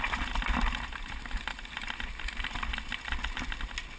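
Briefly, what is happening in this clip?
A bike running fast down a loose rocky track: tyres crunching over stones and the bike rattling with a constant stream of small knocks, over a steady low rumble of wind and vibration on the microphone.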